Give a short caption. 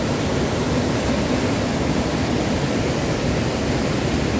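Rushing water pouring over a waterfall's rocky lip.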